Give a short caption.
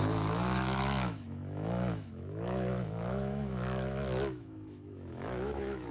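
UTV engine revving hard, its pitch climbing and dropping over and over as the throttle is worked.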